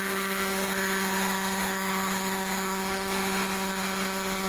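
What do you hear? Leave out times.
Radio-controlled model airplane's electric motor and propeller, heard close from a camera on the plane.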